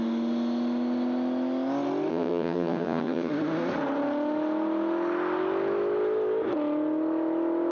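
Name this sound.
car engine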